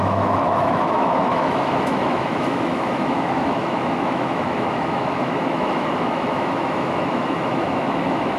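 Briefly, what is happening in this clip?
A Düsseldorf Stadtbahn light-rail car running along the track, heard from inside the passenger compartment: a steady rolling rumble of wheels on rail.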